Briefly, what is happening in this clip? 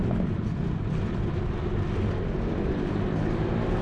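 Motor vehicle passing on the road alongside.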